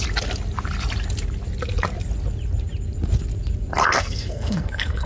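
Hands groping in shallow muddy water at a crab burrow: scattered drips and small wet sounds, with one louder splash about three-quarters of the way through.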